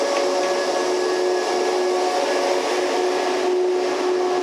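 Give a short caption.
A Kumoya 145 and Kuha 117 deadhead electric train moving slowly past, its onboard equipment humming with a steady mix of held tones over rolling wheel noise.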